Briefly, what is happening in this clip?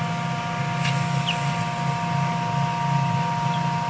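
Steady hum of an egg incubator's fan and motor, with a few faint, short high peeps from a hatching chick.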